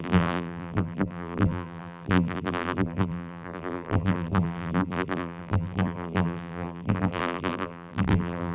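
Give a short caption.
Aerial fireworks shells bursting one after another, a steady series of sharp bangs with short echoes.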